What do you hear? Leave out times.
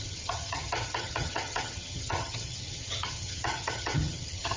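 A steel spoon stirring curd in a steel bowl, clinking against the rim.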